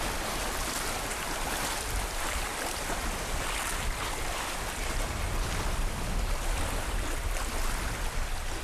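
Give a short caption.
Sea surf washing against shore rocks, a steady rushing noise.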